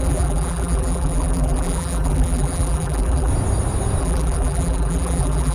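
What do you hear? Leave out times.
Autumn insects singing.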